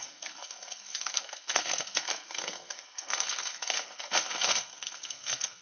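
A potato chip bag crinkling and crackling as it is gripped and pulled open by hand, with loud bursts of rustling about one and a half seconds in and again around three and a half to four and a half seconds in.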